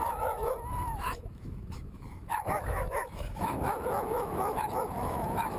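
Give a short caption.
Dogs barking and yelping as they chase a bicycle, in drawn-out calls with short sharp barks between them, over wind rumble on the microphone.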